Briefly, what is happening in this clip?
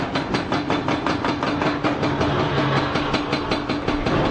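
Hydraulic rock breaker on a Hyundai HX480L excavator hammering rock.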